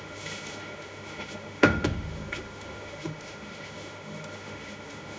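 A single wooden knock about one and a half seconds in as a wooden rolling pin is set down on a round wooden rolling board, then faint rubbing and a light click as a small disc of gujiya dough is rolled out lightly.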